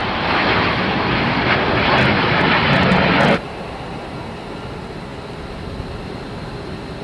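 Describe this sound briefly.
Twin-engine F-15 fighter jets passing at high power in loud jet noise, broken by abrupt cuts.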